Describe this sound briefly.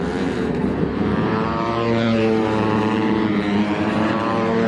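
Racing motorcycle engines revving hard as bikes pass through a corner, several at once, the pitch climbing and dropping again and again as riders shift and brake.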